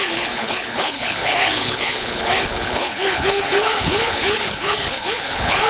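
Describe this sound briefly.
Small nitro engines of 1/8-scale R/C buggies, a Hot Bodies D8 and an Associated RC8, revving up and down as they are driven, the pitch rising and falling over and over.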